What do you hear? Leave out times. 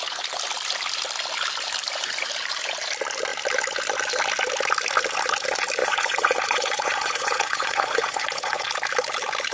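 Water trickling and splashing steadily down a small artificial rock waterfall into a pond.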